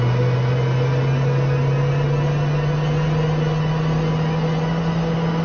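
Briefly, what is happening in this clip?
A low hum with a steady hiss, the hum slowly rising in pitch over the whole stretch.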